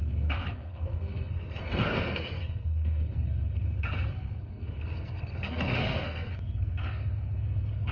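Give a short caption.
454 big block Chevy V8 of a Klann-linkage walking machine running steadily with a deep low drone.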